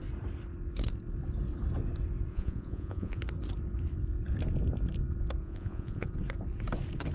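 Handling noise on a fishing kayak: irregular clicks, knocks and scrapes over a low rumble, with a faint steady hum underneath.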